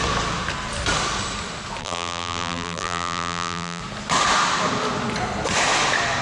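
Badminton rackets striking a shuttlecock back and forth in a doubles rally: a sharp crack every second or so, each echoing in a large hall.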